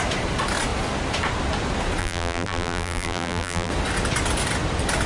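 Small kitchen knife scraping the skin off a pointed gourd (parwal), peeling it off in patches. The scrapes come as faint, irregular little ticks and scratches.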